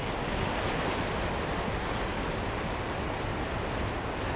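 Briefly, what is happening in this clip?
Ocean surf washing steadily onto the shore, with wind rumbling on the microphone.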